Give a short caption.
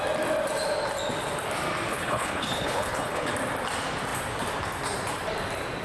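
Table tennis balls ticking off bats and tables in a large, echoing hall, over a steady babble of many voices.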